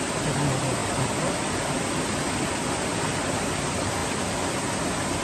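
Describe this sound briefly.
Valley stream running, a steady rushing hiss of flowing water with no change throughout.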